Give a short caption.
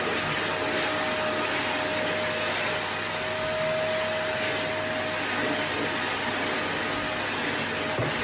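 Vacuum cleaner running steadily out of sight, with a faint held whine over its noise and a few light knocks.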